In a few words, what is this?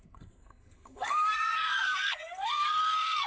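scream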